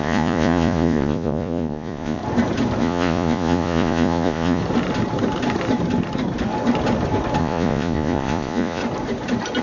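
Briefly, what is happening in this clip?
Cable-hauled steam cultivator working across a field: a steady, dense clatter and rattle of its metal frame, wheels and tines, with a steady hum underneath.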